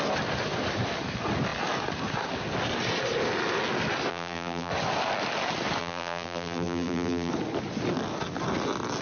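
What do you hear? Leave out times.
Loaded plastic ice-fishing sled dragged over snow and ice.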